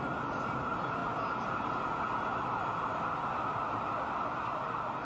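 Loud, steady rushing din with emergency sirens wailing faintly through it.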